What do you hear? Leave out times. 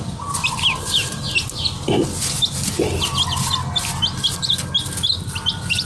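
Four-day-old chicks and ducklings peeping constantly: many short, high peeps in quick succession.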